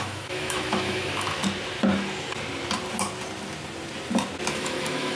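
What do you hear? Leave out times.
Irregular clicks and light clatter of hard plastic mixer-grinder parts, wires and a screwdriver being handled as the housing is reassembled.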